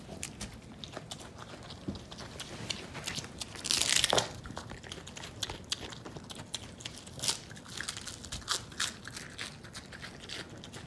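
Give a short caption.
Mini pig biting, crunching and chewing lettuce with quick, wet crunching clicks throughout, and three louder noises spread through.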